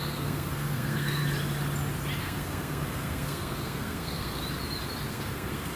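Outdoor ambience: a steady low hum that fades about halfway through, with faint, scattered high bird chirps.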